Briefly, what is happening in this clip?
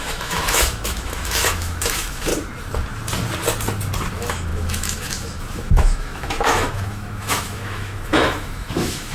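Handling a Panini Hoops hobby box: plastic shrink wrap crinkling, the cardboard box opened and foil card packs rustling as they are pulled out and stacked. A series of short rustles and taps.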